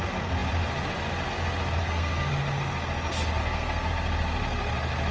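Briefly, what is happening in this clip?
Diesel engine of a bale-squeeze loading machine running steadily.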